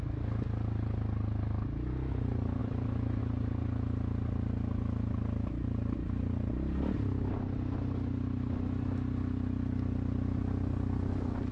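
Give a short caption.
CFMoto 600 ATV engine running under load on a dirt trail, its pitch shifting up and down several times as the throttle changes, with short knocks and rattles now and then.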